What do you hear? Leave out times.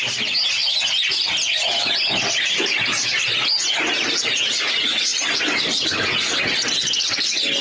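Many caged budgerigars and cockatiels chattering and screeching together in a continuous, shrill din.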